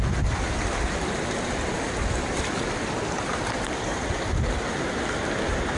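Creek water rushing steadily, with a few low thumps on the microphone in the first half-second and again near the middle.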